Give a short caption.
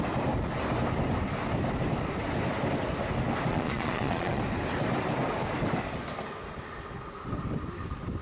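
WDP-4D diesel locomotive sounding its horn on approach.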